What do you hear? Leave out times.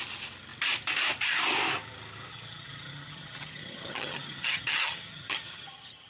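Hot roasting sand hissing and rattling through a plastic sieve basket as freshly popped popcorn is shaken to separate it from the sand.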